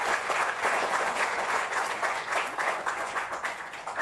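Audience applauding: dense, steady clapping from many hands that thins out and fades near the end.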